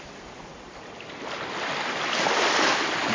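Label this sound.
ocean waves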